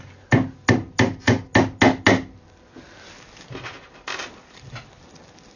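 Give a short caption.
Tack hammer driving upholstery tacks through jute webbing into a wooden chair seat rail.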